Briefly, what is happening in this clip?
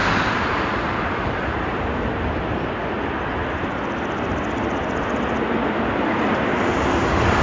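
Airbus A350-900's Rolls-Royce Trent XWB jet engines at takeoff power as the airliner lifts off and climbs away, a steady noise heard from a distance.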